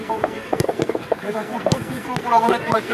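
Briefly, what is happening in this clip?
Footballs being kicked back and forth on artificial turf during a passing drill: a continual, irregular series of sharp thuds from several balls at once.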